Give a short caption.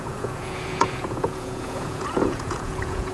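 Fishing boat on open water: a faint steady hum with a few sharp knocks.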